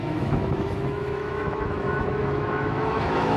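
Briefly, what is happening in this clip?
Racing car engines at full throttle, several cars passing one after another: each note climbs in pitch, drops at a gear change and climbs again.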